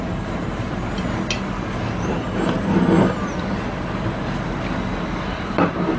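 A ceramic plate with a fork on it pushed across a wooden desk: a short scrape a little past two seconds in, then one sharp knock about five and a half seconds in, over a steady low background hum.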